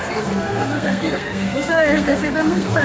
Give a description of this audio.
Ambientes Sonoros en los Mercados Campesinos que tienen lugar cada quince días en el polideportivo del barrio La Esperanza séptima etapa.